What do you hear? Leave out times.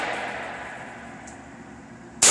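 Seven single gunshots from a compact 9 mm submachine gun (MP9), fired one at a time at uneven intervals: two close together.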